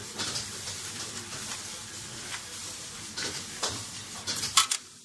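Small restaurant's background: a steady hiss with scattered clicks and clatter. A sharp click comes about four and a half seconds in, and the hiss drops away just after it.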